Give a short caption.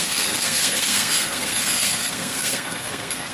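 Pig fodder cooking in a pot over a wood fire: a steady hiss.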